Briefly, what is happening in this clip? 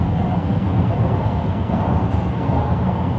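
MTR C-train electric multiple unit running at speed, heard from inside the carriage: a steady noise of wheels on rail and the train's motors, with no let-up.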